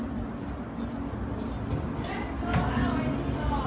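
A faint, distant voice speaking in the second half, over a low steady room hum, with a few soft clicks in the first half.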